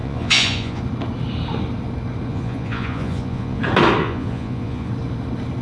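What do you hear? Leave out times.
Sparse handling noises at tables: short knocks and rustles of paper slips, pencils and chairs as ballots are written and folded.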